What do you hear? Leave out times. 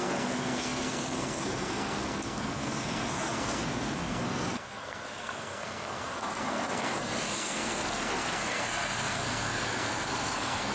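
Tour coaches driving past one after another, their diesel engines running with road noise, and horn toots among them.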